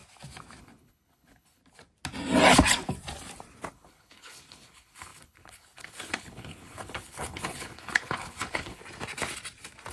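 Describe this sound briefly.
Paper being rubbed, scraped and handled in irregular strokes with short pauses.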